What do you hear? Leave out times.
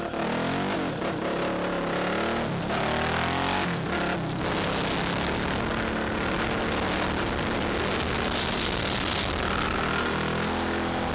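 Yamaha Raptor 700 ATV's single-cylinder four-stroke engine revving and pulling hard as the quad is lifted onto its rear wheels and held in a wheelie, the pitch rising and falling with the throttle.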